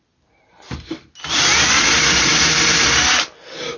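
Handheld power drill boring a hole into the wooden clock face, running steadily for about two seconds before stopping abruptly. A couple of short knocks come just before it starts.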